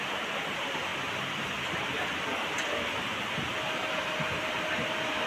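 Steady hiss of heavy rain at a railway platform, with a faint steady whine joining about three and a half seconds in.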